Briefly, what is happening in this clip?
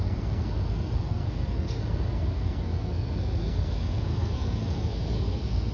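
Steady road traffic: trucks, cars and motorcycles running along a busy multi-lane highway, an even rumble with no single event standing out.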